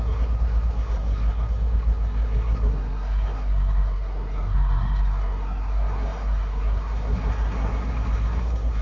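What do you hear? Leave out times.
Engine and running gear of a five-ton tracked all-terrain vehicle, heard from inside its metal hard-top cab while driving.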